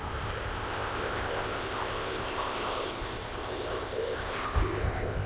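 Wind buffeting the microphone with a low rumble, over the steady wash of sea water at the shore.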